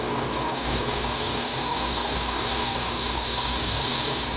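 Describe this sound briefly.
Work Sharp Ken Onion Elite belt sharpener running at low speed with a steady motor hum.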